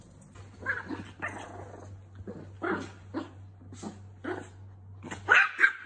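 A small dog barking in a run of about a dozen short barks. The two loudest barks come about five and a half to six seconds in.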